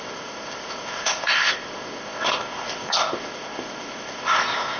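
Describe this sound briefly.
Metal muffin tin clinking and knocking as a dog noses and nudges tennis balls in its cups to get at treats underneath: a few irregular sharp knocks.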